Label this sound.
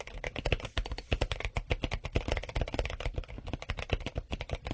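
mechanical keyboard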